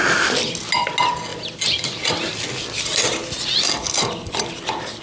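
Light metal clinks and scrapes of a steel washer and axle bolt being handled and slipped into place inside a brush hog tail wheel fork, with a short metallic ring about half a second in.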